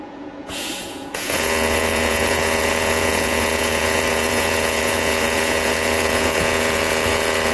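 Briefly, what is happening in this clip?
AC TIG welding arc on aluminium, a steady loud buzz.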